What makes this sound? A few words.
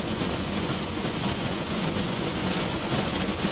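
rain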